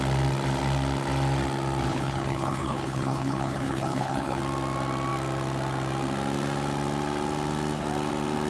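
Diesel tractor engines running flat out under heavy load as two tractors pull against each other in a tug-of-war. They give a loud, steady drone held at a constant pitch.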